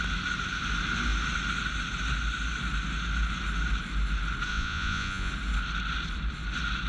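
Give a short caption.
Steady rush of wind and road noise from a 2010 Honda CR-V driving at speed, with a heavy low rumble of wind buffeting the microphone and a constant high-pitched whine running through it.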